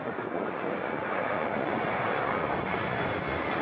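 Twin-engine jet airliner climbing out just after takeoff, its engines at takeoff power: a steady jet rush, growing slightly louder about a second in.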